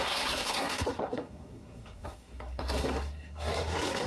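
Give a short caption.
Metal baking pan scraping across the stone floor of a wood-fired oven as it is dragged out, in two long scrapes.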